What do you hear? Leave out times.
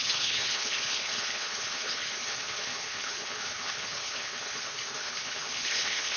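Marinated chicken breast sizzling steadily as the pieces are laid in a hot ridged grill pan on a gas burner.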